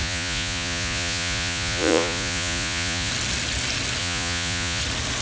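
Skin-on chicken breasts sizzling in oil in a sauté pan: a steady frying hiss over a low steady hum, with one short louder sound about two seconds in.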